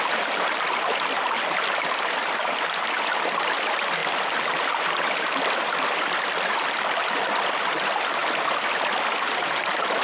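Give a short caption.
River water flowing in a steady rush, with many small splashes flecked through it.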